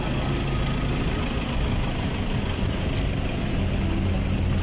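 Car engines idling in a line of stopped traffic: a steady, low engine noise.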